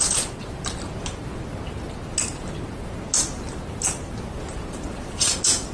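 Close-miked eating of snow crab legs: a scattered run of short, sharp, wet clicks and crackles from mouth and shell, about ten in all, the loudest at the very start and about five and a half seconds in.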